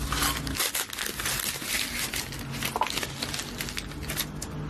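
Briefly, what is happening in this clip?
Crinkling and crackling, like material being handled, as a dense irregular run of small clicks over a low steady hum.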